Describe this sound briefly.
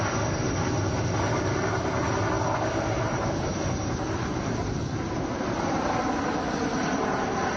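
Helicopter with a shrouded (fenestron) tail rotor, its turbine and rotor running steadily as it lifts off.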